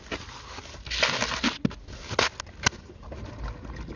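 Plastic crinkling and crackling as plastic is handled, loudest for about half a second a little over half a second in, followed by a few sharp clicks.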